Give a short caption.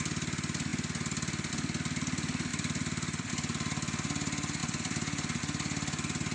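The small gas engine of a Woodland Mills HM122 bandsaw sawmill runs steadily.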